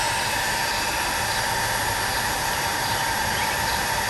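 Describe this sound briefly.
Electric heat gun running steadily, a hiss of blown air with a faint steady whine, heating the kayak's polyethylene hull soft enough to press the crack back together.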